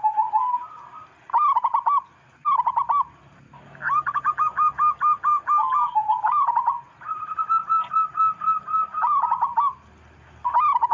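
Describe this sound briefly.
Local-strain zebra dove (perkutut) singing.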